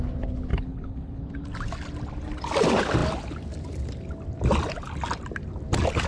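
Water splashing beside a kayak in three short bursts, the loudest about two and a half seconds in, as a hooked bass is brought in at the surface.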